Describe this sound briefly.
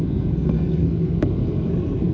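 Cabin sound of a Boeing 737-800 on its takeoff roll: the CFM56-7B engines running at takeoff thrust under a rumble from the wheels on the runway, with a few sharp thumps.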